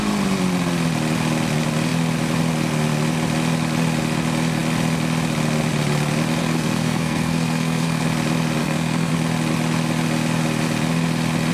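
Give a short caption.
1983 Johnson 90 hp V4 two-stroke outboard running just after starting.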